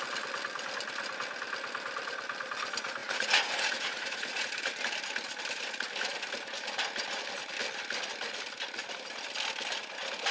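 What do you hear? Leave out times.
A rebuilt 18 HP single-cylinder diesel engine from a hand tractor running steadily on its test run, with a fast, even chugging beat.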